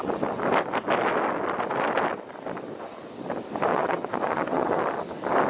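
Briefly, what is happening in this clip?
Wind buffeting the microphone in uneven gusts, over road noise from moving along a paved-stone street.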